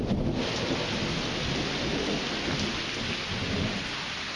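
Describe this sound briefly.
Thunder rumbling over steady heavy rain.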